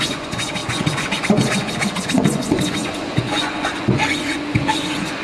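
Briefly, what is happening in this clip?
A flat rectangular hand tool is rubbed and pressed in quick irregular strokes over a repair patch on blue inflatable fabric, making scraping rubs and small knocks against the tabletop, to bond the patch. A faint steady low hum sits underneath.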